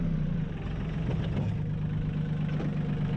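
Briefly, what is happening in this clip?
Compact tractor engine running.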